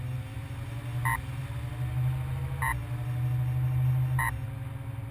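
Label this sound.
brushless motor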